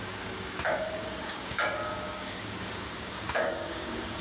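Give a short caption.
Toilet-roll packing machine running: a steady mechanical hum with irregular sharp clacks and knocks from its moving parts, a few of them ringing briefly. A low rumble swells in the latter part.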